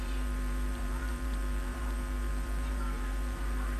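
Steady electrical mains hum, a low even buzz with a ladder of overtones and a faint hiss underneath.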